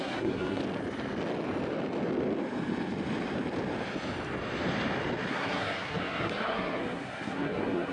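Steady rush of a Boeing 737-800's CFM56 jet engines as the airliner rolls out on the runway just after landing and passes by, mixed with wind buffeting the microphone.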